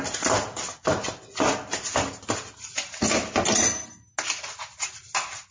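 A kitchen knife scraping and tapping around the inside edge of a thin aluminium foil cup, with the foil crinkling, as a set disc of homemade soap is worked loose. The clicks and scrapes are irregular, with a short pause about three-quarters of the way through.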